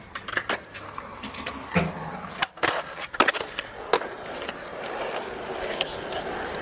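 Skateboard wheels rolling on smooth concrete with a steady hum, broken by a string of sharp clacks as the board is popped into tricks and lands.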